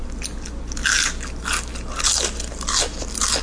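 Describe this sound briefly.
A person chewing a battered onion ring close to the microphone.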